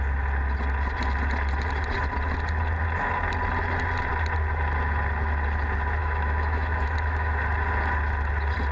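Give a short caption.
Polaris RZR side-by-side's engine running steadily while driving along a dirt road, a constant low drone with scattered light knocks and rattles from the ride over the gravel.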